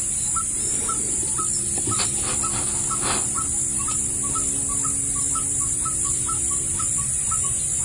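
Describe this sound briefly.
Open-air field ambience: a steady high insect drone.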